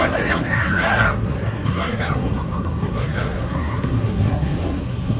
Voices and Entertainers in Central Park, New York, USA - Voices and Street Entertainers
Out of Loebs Boathouse Cafe then a brisk walk through street entertainers while catching glimpses of conversations. Mix Pre 3 + 2 Beyer lavaliers.